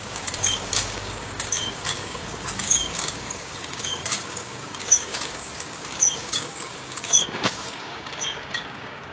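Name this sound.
hand pump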